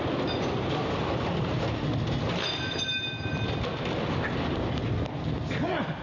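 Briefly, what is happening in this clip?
Metal roll-up warehouse door clattering loudly as it is raised.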